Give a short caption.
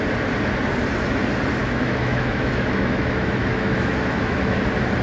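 Steady mechanical rumble with a low hum, unbroken throughout.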